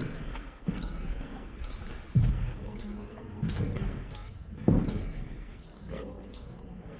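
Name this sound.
chirping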